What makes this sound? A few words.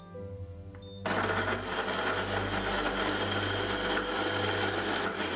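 blender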